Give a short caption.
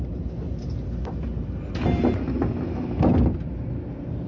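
Keio 9000 series train running, heard from inside the car, with a steady low rumble.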